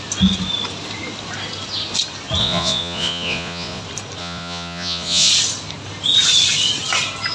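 Puppies eating wet rice from a plastic bowl: chewing and smacking, with sharp clicks and a couple of louder knocks, while small birds chirp in short high calls in the background.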